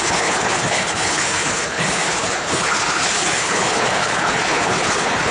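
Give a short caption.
Loaded CSX covered hopper cars of a long grain train rolling past close by: steady wheel-on-rail rumble with a continuous clickety-clack of wheels over rail joints.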